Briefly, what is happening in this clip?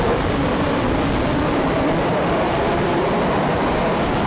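Several radio-controlled 4WD off-road racing cars running laps on a dirt track, their motor whine rising and falling over a steady wash of noise, echoing in a large hall.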